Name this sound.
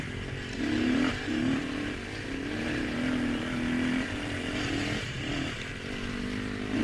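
dirt bike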